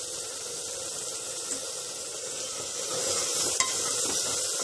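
Thick ground tomato-onion masala paste sizzling in hot oil in a pressure cooker while being stirred with a steel spoon, a steady hiss that grows slightly louder partway through. It is the masala frying on medium heat with turmeric and salt just added, cooking until the tomatoes soften and release their liquid. One light click of the spoon against the pot comes near the end.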